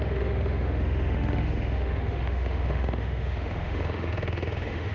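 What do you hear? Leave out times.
Two V-22 Osprey tiltrotors hovering low in helicopter mode as one settles onto the ground, their proprotors making a loud, steady, deep pulsing rotor noise.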